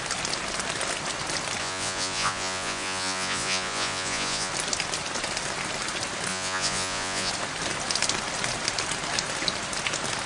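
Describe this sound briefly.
Steady heavy rain falling on standing floodwater and waterlogged ground, a dense wash of many small drop taps.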